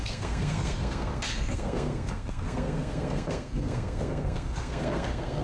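Handling noise from a clip-on lavalier microphone as it is unclipped and passed by hand: irregular rubbing, bumps and knocks of the mic and its cord against hands and clothing, over a steady low rumble.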